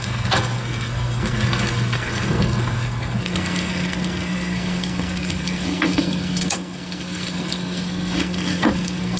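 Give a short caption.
Egg batter frying in a square nonstick egg-roll pan while a rolled omelette is folded over with a spatula and chopsticks: steady sizzling with sharp clicks and taps of the utensils against the pan.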